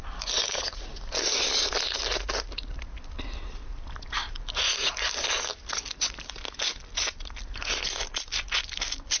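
Close-miked eating: biting, crunching and chewing through raw marinated crab, in clusters of crunches and sharp clicks, over a steady low hum.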